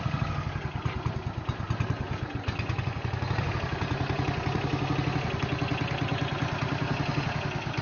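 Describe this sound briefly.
1954 Ariel NH 350cc single-cylinder four-stroke motorcycle engine idling with a steady, evenly spaced firing beat.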